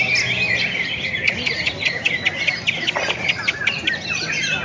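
Several caged green leafbirds (cucak hijau) singing at once: a dense, unbroken stream of rapid, overlapping high chirps and trills.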